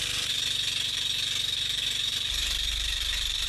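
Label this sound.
boat engine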